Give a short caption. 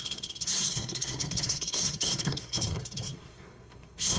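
Small electric gear motors of a TECHING DM518 metal robot kit driving its steel chain tracks, a mechanical whirring and clattering that stops and starts again many times as it is steered.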